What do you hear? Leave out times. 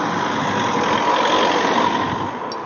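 Street traffic: a vehicle passing close by.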